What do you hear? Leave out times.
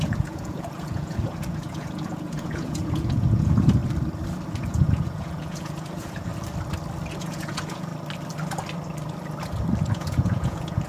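Choppy, wind-driven water slapping and gurgling against the side of a floating fishing platform, in uneven swells.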